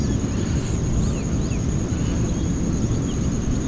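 Wind rumbling on the microphone, with a steady high-pitched insect drone of crickets or cicadas and scattered faint bird chirps.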